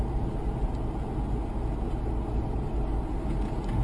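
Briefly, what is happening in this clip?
Steady low rumble of a car driving on a snow-covered road, heard from inside the cabin.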